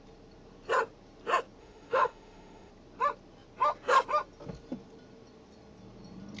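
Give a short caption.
Herding dogs barking repeatedly.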